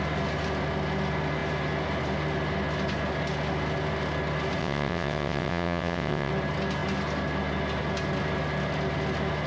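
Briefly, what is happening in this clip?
Kubota compact tractor's diesel engine running steadily under load, driving a rotary brush cutter whose blades crush and snap brush and small wood.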